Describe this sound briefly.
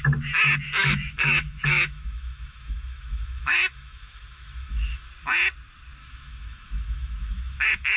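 A series of loud duck quacks.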